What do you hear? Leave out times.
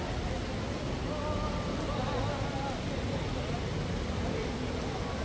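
Heavy rain falling steadily on a street.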